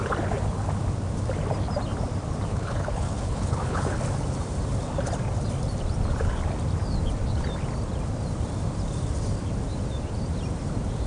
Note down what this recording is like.
river Oder, near Czelin (Poland), light waves and wind in trees, (Sony PCM D50, DPA4060)